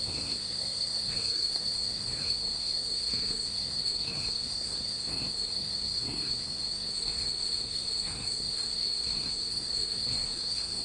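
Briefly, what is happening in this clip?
Dense chorus of cicadas in the summer trees, a loud steady high-pitched drone.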